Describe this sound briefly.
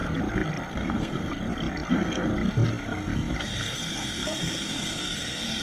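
Scuba regulator breathing underwater: stretches of hissing inhalation alternate with low bubbling bursts of exhaled air, a few slow breaths.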